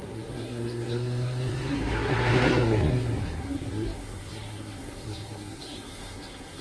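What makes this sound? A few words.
vehicle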